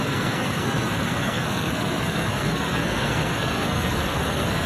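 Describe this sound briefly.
Steady, even rushing noise without a break, with no goose calls or other distinct sounds standing out.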